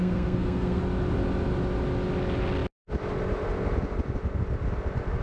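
Outboard motor of a small fishing boat running at speed, a steady drone over a buffeting low rumble of wind on the microphone. It breaks off for a moment about two and a half seconds in and then resumes.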